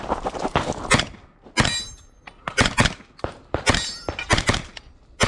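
Handgun shots fired in quick, uneven strings, about eight in all, during a practical shooting stage. A metallic ring lingers after a couple of them.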